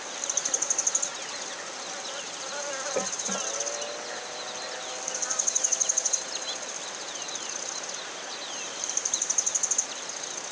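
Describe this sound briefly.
Insects trilling.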